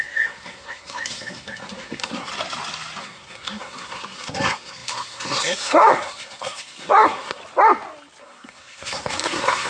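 Dog barking three loud, sharp barks about a second apart, then splashing through shallow water near the end.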